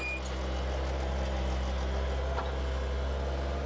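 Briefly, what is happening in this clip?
Mini excavator's diesel engine running steadily, heard from inside its cab.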